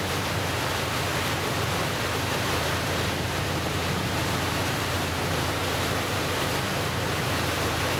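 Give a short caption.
Steady rush of wind and choppy waves washing against the shore, an even noise with no separate events.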